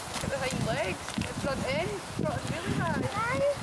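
A pony trotting on a soft arena surface: its hoofbeats come as a run of dull thuds, with high gliding calls heard over them.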